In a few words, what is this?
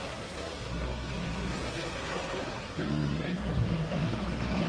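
engine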